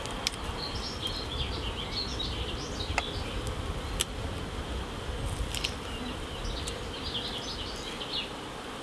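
Honeybees humming steadily over an open hive's brood frames, with a few sharp clicks as the frames are worked with a hive tool.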